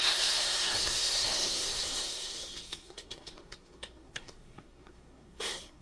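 A long cat hiss that starts loud and fades over about three seconds, followed by light clicking and rustling, then two shorter hisses near the end.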